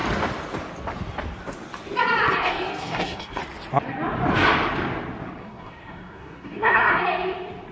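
A sheet of ice sliding off the riding arena's roof, heard from inside as a sudden rushing crash that fades over about two seconds. It spooks a horse, and people cry out a couple of times afterwards amid scuffling thuds.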